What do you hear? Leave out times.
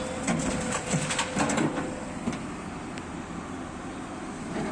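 Crawler excavator's diesel engine running steadily as it digs soil and loads a tipper truck.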